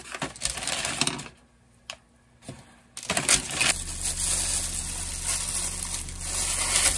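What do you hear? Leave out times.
Plastic food packaging crinkling and tearing in irregular bursts as frozen corn dogs are unwrapped. Later, a steady low hum begins and runs under a few faint handling noises.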